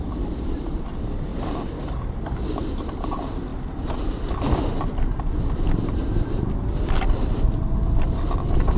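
Lenovo M2 electric scooter ridden flat out toward its 25 km/h top speed: a steady low rumble of wheels and wind that grows louder through the run, with a faint rising motor whine in the last couple of seconds.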